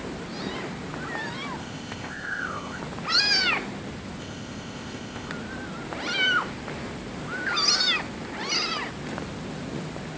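Very young kittens mewing: a string of thin, high calls, each rising and then falling in pitch, faint at first and louder about three and a half, six and a half, eight and eight and a half seconds in.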